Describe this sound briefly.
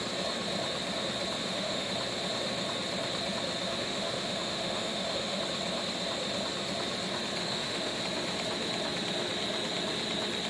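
Bertoli HA33037 high-pressure homogenizer running: a steady mechanical drone with hiss from its pump and homogenizing valve.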